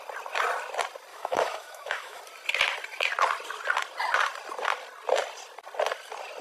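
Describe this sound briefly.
Close-up mouth crunching.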